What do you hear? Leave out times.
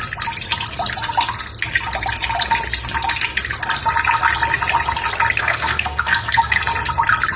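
Water running from a kitchen tap and splashing into cupped hands and the sink, a steady rush with many small splashes and drips.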